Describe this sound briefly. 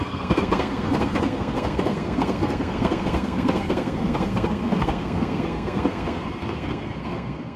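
Meitetsu express electric train passing at speed, its wheels clattering loudly over the rail joints in quick repeated clicks.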